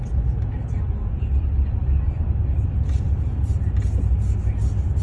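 A car running: a steady low rumble with a faint hiss above it.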